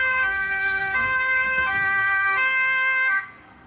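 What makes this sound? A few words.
ambulance siren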